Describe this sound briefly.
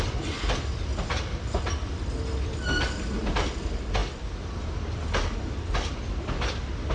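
Hankyu 8000 series electric train rolling slowly over points and rail joints.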